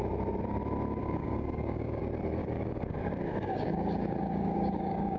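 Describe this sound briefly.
Go-kart engine heard on board, revving up along the straights and dropping back for the corners, over and over through a lap.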